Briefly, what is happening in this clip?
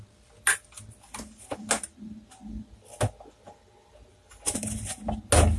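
Irregular clicks, taps and knocks of plastic and metal pedestal fan parts being handled and unscrewed as the fan is taken apart, with a few louder knocks among the small clicks.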